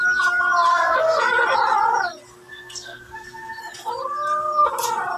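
An animal calling twice. The first is a long, wavering cry lasting nearly three seconds. The second, starting about four seconds in, is shorter and rises then falls in pitch.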